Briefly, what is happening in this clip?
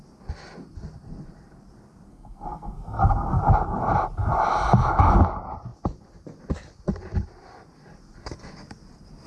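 Handling noise from a camera being moved and adjusted: scattered knocks and rubbing.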